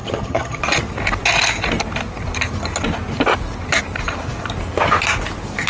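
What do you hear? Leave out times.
Scattered light clicks, taps and a brief scrape of hands handling a guard rail board and its metal clamp bracket, the loosely fitted bracket parts knocking against each other.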